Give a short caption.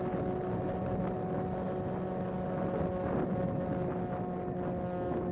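GoDiscover flying wing's motor and propeller, heard from its onboard camera, running at one steady pitch.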